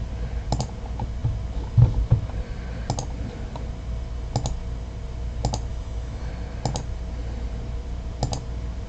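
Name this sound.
computer mouse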